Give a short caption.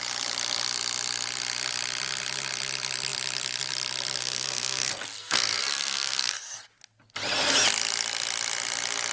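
Cordless Milwaukee M18 FUEL impact drivers boring holes with self-feeding spade bits, running steadily under load.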